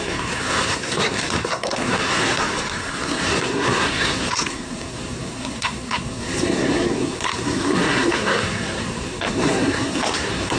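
Irregular clicks, taps and light scrapes of hands working on a rotary tool, retightening the collet on its diamond grinding bit after the bit worked loose.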